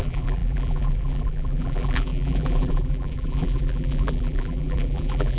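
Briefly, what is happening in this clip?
Nissan car on the move: a steady low rumble of engine and road noise, with a few light clicks.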